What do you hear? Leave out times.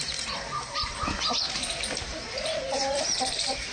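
Alexandrine parakeet chicks calling.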